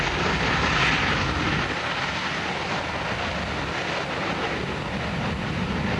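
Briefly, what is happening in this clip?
Airbus A321-231's two IAE V2500 turbofans at high thrust on a takeoff roll.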